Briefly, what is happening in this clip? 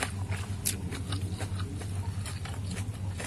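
A person eating by hand, close to the microphone: many small irregular clicks of chewing and of fingers handling food on the plate, over a steady low hum.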